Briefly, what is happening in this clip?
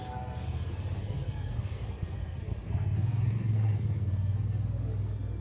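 Busy pedestrian street ambience: passers-by talking over a deep rumble that comes and goes.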